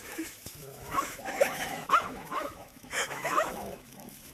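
A dog barking in a string of short, repeated barks and yips.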